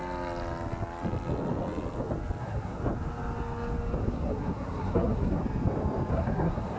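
Nitro glow engine of a radio-controlled model airplane droning in flight, its pitch rising and falling as the plane passes and the throttle changes. Wind rumbles on the microphone.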